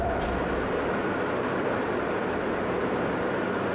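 Pause in a man's speech: a steady background hiss with a low rumble underneath, the voice trailing off at the very start.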